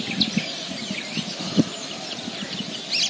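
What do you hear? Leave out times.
Birds chirping over a pond.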